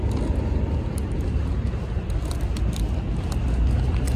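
Steady low rumble of outdoor street noise, with faint light ticks scattered through it.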